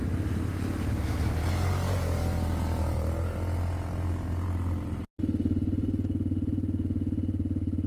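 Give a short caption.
Motor vehicle engine running with a steady low drone.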